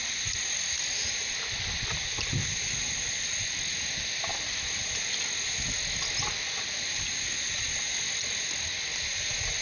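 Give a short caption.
Steady high-pitched insect chorus.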